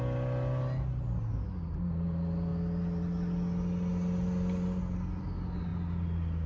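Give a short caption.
Subaru WRX's turbocharged flat-four, heard from inside the cabin while driving, running with an open downpipe and no catback connected.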